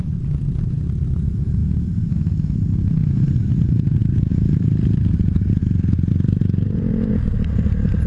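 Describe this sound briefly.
Small children's motocross bikes running as they ride along a field track, heard from a camera mounted on a following bike, with wind and rattle on the microphone.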